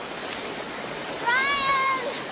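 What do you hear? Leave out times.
Fast river rapids rushing steadily.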